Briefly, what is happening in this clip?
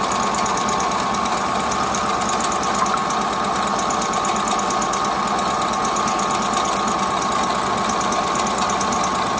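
Juki HZL-009 computerized sewing machine running steadily on its own, sewing a decorative chain stitch.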